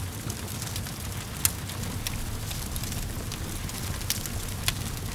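A small lamp flame crackling faintly: sparse, irregular soft crackles and ticks over a low steady rumble.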